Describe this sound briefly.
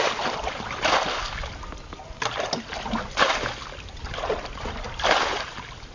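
Shallow muddy water splashing and sloshing in irregular bursts as people wade through it and a large plastic barrel is pushed and dragged through the water.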